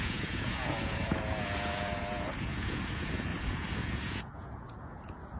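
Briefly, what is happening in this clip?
Tomato and pepper sauce sizzling in a frying pan over a wood campfire, with a few sharp crackles from the fire.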